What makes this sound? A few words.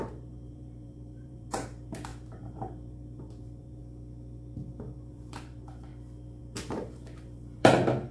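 eating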